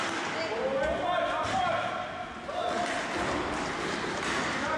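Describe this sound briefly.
Indistinct voices calling out around a hockey rink, with scattered sharp knocks and thuds of sticks and puck against the boards.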